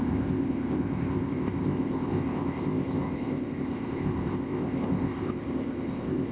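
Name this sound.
train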